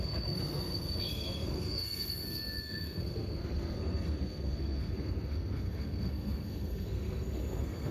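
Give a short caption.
CSX freight train cars rolling past close by: a steady loud rumble of wheels on rail, with short high wheel squeals now and then.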